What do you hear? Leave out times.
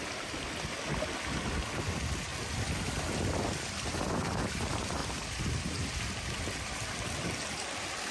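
Steady rushing noise like running water.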